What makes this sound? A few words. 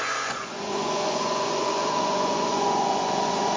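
lathe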